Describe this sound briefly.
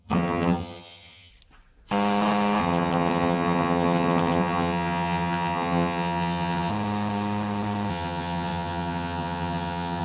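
Air hacksaw cutting sideways into a corroded, seized steel ABS reluctor ring on a BMW 3 Series rear driveshaft.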